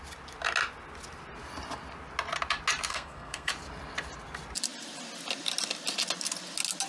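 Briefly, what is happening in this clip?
Hard 3D-printed plastic parts being handled and fitted together: scattered sharp clicks and knocks of plastic on plastic and on the bench.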